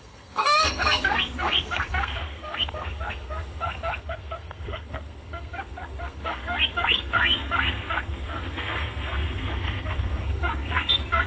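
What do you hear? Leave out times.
Chickens calling: a few sparse chirps.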